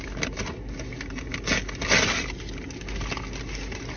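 Brown paper mailer bag rustling and crinkling as it is handled and opened, with a louder rush of paper noise about two seconds in.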